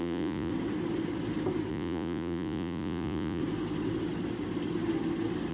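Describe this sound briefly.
JCB backhoe loader's diesel engine running steadily as the backhoe digs, with a few short knocks and scrapes from the bucket working soil and stones.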